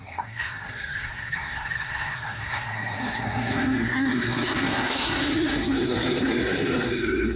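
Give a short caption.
Engine and road noise of a moving vehicle, heard from on board. It starts quieter.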